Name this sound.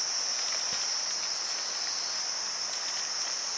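insects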